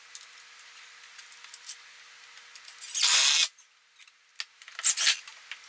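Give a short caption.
Scattered clicks and taps from a steel mini split wall mounting plate being handled and leveled against the wall.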